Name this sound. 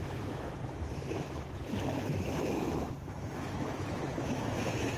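sea waves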